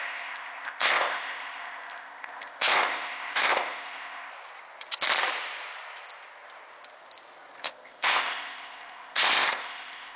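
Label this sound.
gunshot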